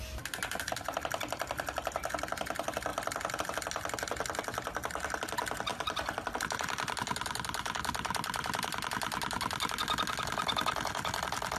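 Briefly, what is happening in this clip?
Sun conure making a fast, even run of clicks, like a sewing machine, while pressed against a cloth toy.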